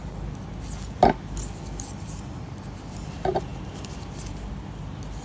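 Knitting needles clicking faintly against each other as stitches are knitted, with a few light clicks, the clearest about a second in and another in the middle.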